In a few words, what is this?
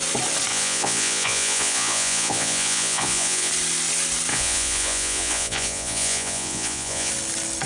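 frying bacon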